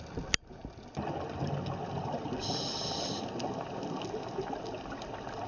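Underwater ambience heard through a dive camera's housing: a steady muffled rush with scattered faint clicks, and a scuba regulator hissing for under a second as the diver inhales, about two and a half seconds in. The rush drops out briefly just under half a second in.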